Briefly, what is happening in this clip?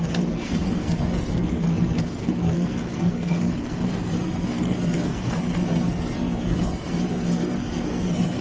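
Mountain bike rolling along a park path, heard from a camera on the bike: a steady rolling rush with a low hum, and scattered clicks and rattles as it goes over bumps.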